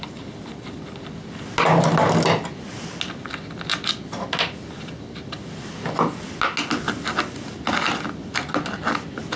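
Clicks, knocks and scrapes of hard plastic and metal parts and a screwdriver being handled while the sharpening-stone lever assembly is worked loose from an electric chainsaw's housing. A loud clatter comes about two seconds in, then scattered smaller clicks and taps.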